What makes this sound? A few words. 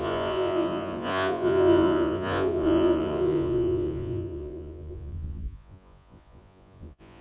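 car engine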